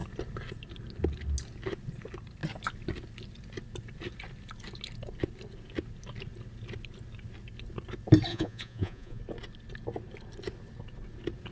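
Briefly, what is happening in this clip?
A person eating seblak, chewy wet crackers and macaroni in spicy broth: soft wet chewing with many small smacks and clicks.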